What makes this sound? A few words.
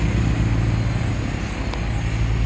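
motorbike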